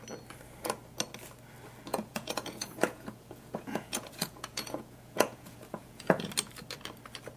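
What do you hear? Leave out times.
A wrench clicking and clinking on steel bolts as engine-mount bolts are snugged up by hand, with metal tools knocking on a workbench. Irregular sharp clicks.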